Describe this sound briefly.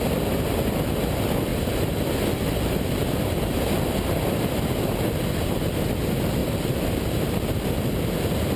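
Yamaha FZ1 inline-four motorcycle cruising at steady road speed: an even rush of wind and road noise with the engine running underneath.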